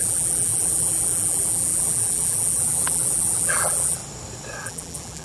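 A steady, high-pitched insect trill, typical of crickets or katydids calling at dusk, cuts off suddenly about three and a half seconds in. Faint repeated chirps follow. A soft scrape of hands in loose soil comes just before the trill stops.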